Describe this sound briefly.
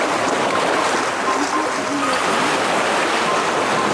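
Sea surf washing in against a concrete seawall, a steady rushing with gentle swells, with wind on the microphone.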